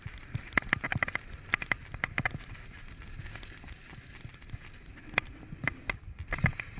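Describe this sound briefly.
Slingshot Wookie downhill mountain bike rolling fast over a loose gravel trail: a steady crunch of tyres on gravel with many sharp rattles and knocks from the chain and frame over the bumps.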